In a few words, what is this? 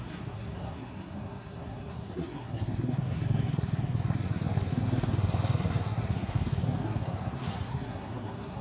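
motor vehicle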